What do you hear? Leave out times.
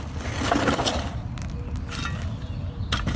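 Steel pointed shovel driven into damp, hard-packed rocky soil and levered out, its blade chopping, scraping and grating against stones.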